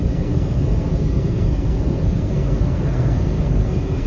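Steady low rumble of a car's engine and tyres heard from inside the cabin while driving slowly in traffic.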